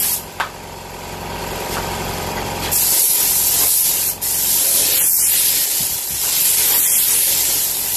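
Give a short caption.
Air spray gun spraying paint onto a plastic motorcycle panel in quick passes for a first light coat: a steady hiss that drops off briefly a few times between passes.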